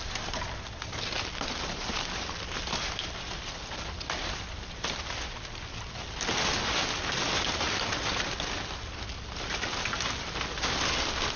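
Leaves and twigs rustling and crackling, with scattered sharp snaps, as a leafy branch is moved through the brush. The rustling is loudest from about six to eleven seconds in.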